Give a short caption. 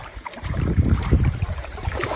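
A hooked coaster brook trout splashing and thrashing at the surface of shallow water as it is scooped into a landing net. Irregular low wind rumble on the microphone runs underneath.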